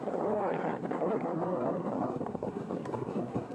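Wind buffeting the microphone over the running engine and tyres of an open utility vehicle driving along a dirt trail: a loud, steady rush with a few short knocks.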